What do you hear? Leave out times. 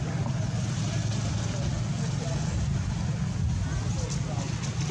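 Steady low rumble with faint background voices.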